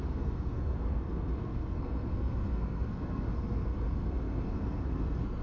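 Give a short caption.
Steady rumble and hum in the cabin of an Airbus A220 on final approach.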